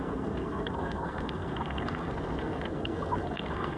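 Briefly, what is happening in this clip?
Steady ambient meditation soundscape: a low hum under a dense, water-like noisy texture with fine crackles, unchanging throughout.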